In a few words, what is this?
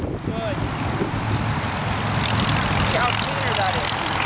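engine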